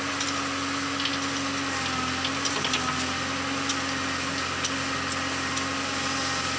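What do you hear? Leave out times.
Diesel engine of a JCB backhoe loader running steadily under load.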